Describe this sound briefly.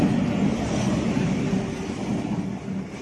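Electric freight train approaching and passing close by: a twin-section electric locomotive with its wagons behind.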